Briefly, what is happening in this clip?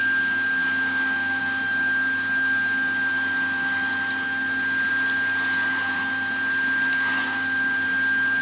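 Rotel U62.5 cylinder vacuum cleaner's 550-watt motor running steadily with a high whine while it sucks debris off carpet, with a few short rattles as bits go up the wand.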